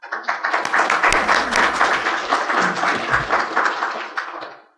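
Audience applauding, loudest in the first two seconds with a few sharp single claps standing out, then dying away about five seconds in.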